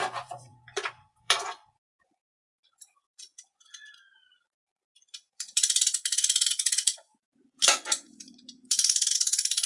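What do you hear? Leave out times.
Steel parts being handled on a workbench: repeated metal clattering, rubbing and scraping.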